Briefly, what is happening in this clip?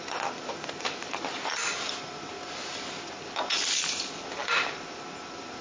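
Light clicks, taps and scrapes on a wooden parquet floor as a kitten bats a small toy about and scrabbles with its paws, coming in irregular clusters with short gaps between.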